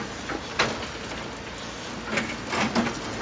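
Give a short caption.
Diesel engines of a Cat 312F excavator and an Arjes Impaktor 250 mobile impact crusher running steadily, with repeated sharp knocks and clatter of broken concrete slabs as the excavator's grapple works the pile.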